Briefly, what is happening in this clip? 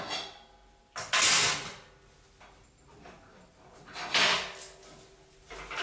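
Thin sheet metal being bent over a pipe and handled on a steel welding table: irregular clanks, knocks and scrapes of the sheet against the table and pipe, some ringing briefly, with quieter pauses between them.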